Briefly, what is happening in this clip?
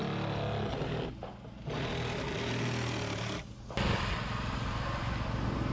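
Reciprocating saw cutting through the top of a plastic barrel, over the steady running of a construction machine's engine.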